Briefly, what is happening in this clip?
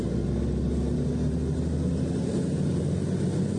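LiAZ 5292.67 city bus's Weichai WP7NG natural-gas engine pulling away and accelerating, heard from inside the passenger cabin.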